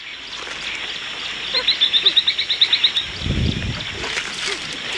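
A bird giving a fast run of about a dozen short, high chirps lasting about a second and a half. Behind it are a steady outdoor hiss and a few scattered fainter calls, with a brief low rumble about three and a half seconds in.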